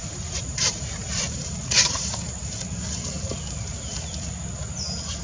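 Outdoor forest ambience: a steady high-pitched drone over a low wind rumble. Two sharp clicks come about a second apart near the start, the second louder, and a brief high chirp comes about four and a half seconds in.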